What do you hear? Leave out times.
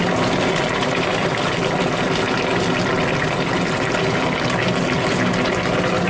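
Mackerel and kimchi braise bubbling at a simmer in an uncovered stainless steel pot.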